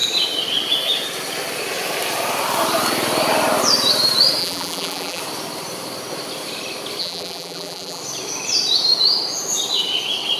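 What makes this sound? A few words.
bird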